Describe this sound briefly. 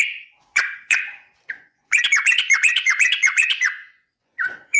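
Yellow-vented bulbul singing.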